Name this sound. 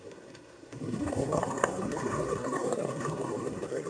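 scuba bubbles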